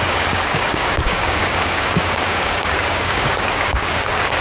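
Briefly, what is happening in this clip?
Steady rain with scattered sharp knocks and splashes as a hoe digs into waterlogged mud.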